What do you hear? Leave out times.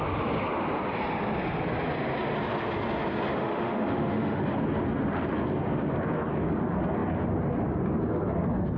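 Loud jet engine noise from Blue Angels F/A-18 Super Hornets flying past.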